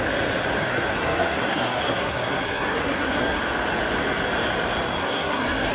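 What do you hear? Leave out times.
RC model trucks and construction machines running in a busy exhibition hall: a steady mechanical hum and high whine over a dense hall din.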